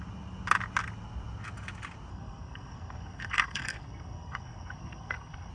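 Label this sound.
crunching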